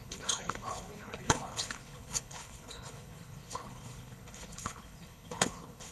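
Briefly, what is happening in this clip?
Tennis balls struck with rackets in a rally on a hard court.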